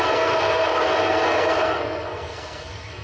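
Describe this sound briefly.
Norfolk Southern diesel locomotive's air horn sounding the grade-crossing signal, long, long, short, long, the fourth blast the loudest.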